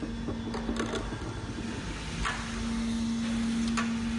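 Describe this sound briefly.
Semi-automatic round-bottle labelling machine.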